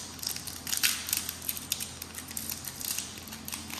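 Crinkling, crackling and tearing of the plastic sleeve and foil wrapper of a Pokémon TCG sleeved booster pack being opened by hand, an irregular run of sharp crackles and snaps.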